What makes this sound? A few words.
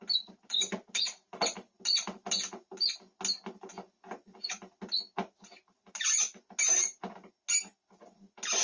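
screwdriver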